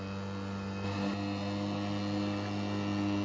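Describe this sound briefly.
Small 1.5 hp Tanaka two-stroke outboard motor running steadily as it pushes a dinghy along.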